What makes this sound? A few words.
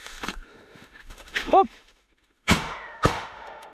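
shotgun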